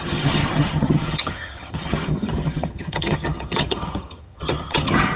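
Rustling and handling noise inside a Ferrari 458 Italia's cabin as someone gets into the driver's seat, with several sharp clicks and knocks spread through it.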